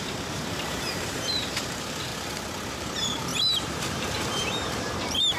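Gulls calling: a few short, high cries, the loudest a little under two seconds apart about two-thirds of the way in and near the end, over a steady low outdoor rumble.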